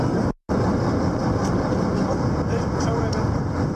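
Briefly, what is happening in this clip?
Lifeboat engines running with a steady low drone and wind on the microphone.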